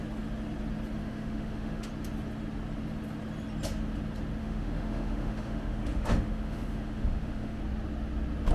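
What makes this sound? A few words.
ambulance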